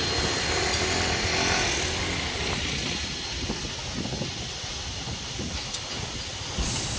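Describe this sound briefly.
Road traffic: a steady low rumble of passing cars and scooters.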